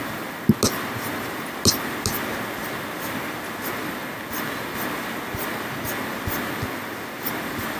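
Computer mouse clicks: four sharp clicks in the first two and a half seconds, then only faint scattered ticks over quiet room hiss.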